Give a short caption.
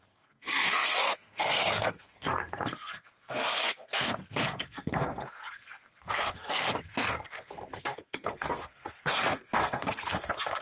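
A small D2-steel folding-knife blade slicing through a sheet of printed paper in a string of short, irregular scraping cuts, the paper rustling as it is handled between strokes. The blade goes through the paper with ease, a sign of a keen edge.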